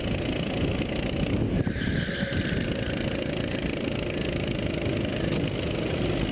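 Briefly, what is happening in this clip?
Sodi SR4 kart's four-stroke engine running hard at racing speed, heard close up from the kart itself. The engine note changes briefly a few times as the driver lifts off and gets back on the throttle for the corners.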